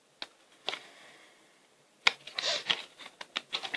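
Tarot cards being handled and shuffled in the hands: scattered card flicks and snaps, a sharper one a little after two seconds in, then a quick run of clicks near the end.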